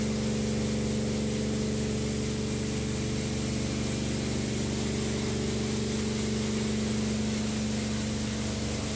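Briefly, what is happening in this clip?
Tammermatic T700 Lux touchless car wash in operation: a steady, loud pump and motor hum with a continuous hiss of high-pressure water jets spraying the car.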